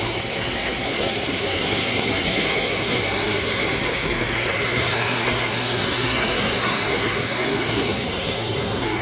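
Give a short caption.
Jet engines of a four-engined TWA jetliner running at taxi power.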